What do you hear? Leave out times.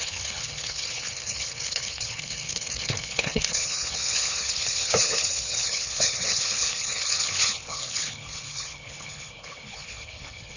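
Spaghetti and sausages sizzling in a frying pan on a camp stove as they are stir-fried with a wooden spatula.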